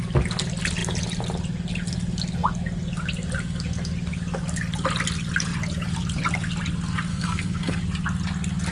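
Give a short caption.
Water in a small tarp-lined fish pond trickling and dripping with light splashes, over a steady low hum. A few sharp ticks stand out.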